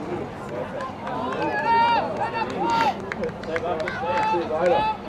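Voices shouting during a rugby league match: several loud, drawn-out calls from about one and a half seconds in, with scattered short knocks between them.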